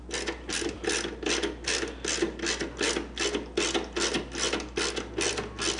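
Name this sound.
ratchet wrench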